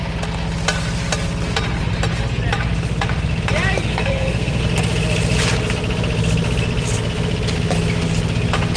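Mini excavator engine running steadily, with scattered sharp clicks and scrapes from digging in a packed snow pile.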